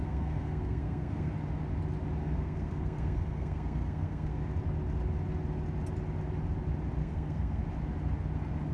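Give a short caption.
Volvo FH 500 truck cruising on the motorway: the steady drone of its diesel engine and road noise.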